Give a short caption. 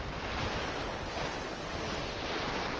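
Surf washing onto a sandy beach.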